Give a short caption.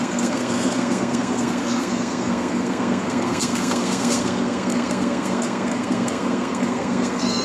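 Young kittens mewing: about six short, high-pitched mews spaced out over the stretch, each rising and falling in pitch, with a few faint clicks and a steady low hum underneath.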